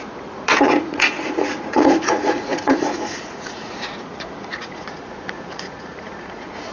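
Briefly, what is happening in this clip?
Candy bar wrapper crinkling and tearing as a Hershey's Take 5 bar is unwrapped by hand.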